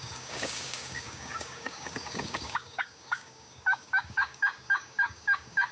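Brush rustling, then a turkey yelping: a run of about ten short, evenly spaced notes, about four a second, starting a little after halfway.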